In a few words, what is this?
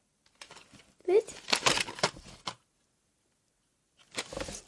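pencil packaging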